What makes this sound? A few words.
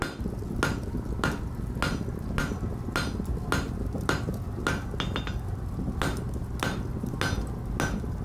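forge, hammer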